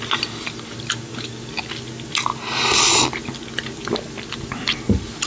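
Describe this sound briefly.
Close-miked chewing with many irregular wet mouth clicks and smacks.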